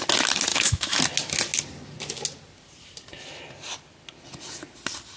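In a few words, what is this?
card pack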